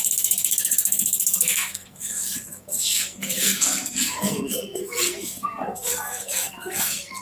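Mountain bike's rear freehub ratcheting as the rear wheel spins on the stand: a fast, even run of clicks lasting about two seconds. After it come irregular short rubbing strokes of a wet sponge wiping the tyre and rim.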